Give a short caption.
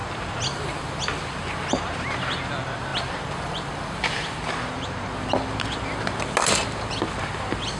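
Birds chirping in a quick, steady series, with about six sharp knocks of a cricket ball in the nets.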